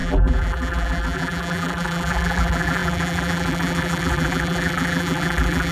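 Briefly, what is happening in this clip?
Toyota 1AD-FTV 2.0 D-4D four-cylinder common-rail turbodiesel idling steadily with its oil filler cap off.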